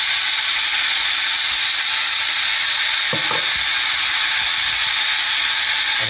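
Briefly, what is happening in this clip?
Chicken mince frying in a pan with curry powder and garlic, sizzling steadily.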